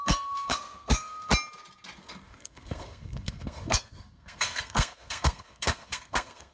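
Revolver fired at steel plate targets: five quick shots about half a second apart, each followed by the ringing clang of a hit plate, then after a pause of about two seconds a second string of about five shots.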